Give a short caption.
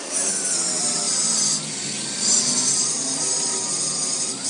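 Angle grinder with an abrasive disc grinding along a stainless steel window grill frame: a steady high grinding hiss over a faint wavering motor whine, dropping out briefly several times as the disc comes off the metal.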